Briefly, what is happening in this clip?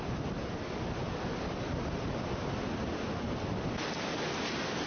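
Wind buffeting the microphone: a steady, loud rush with a deep rumble.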